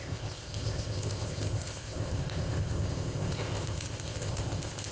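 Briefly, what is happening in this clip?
Fire crackling: many irregular sharp pops and snaps over a low steady rumble.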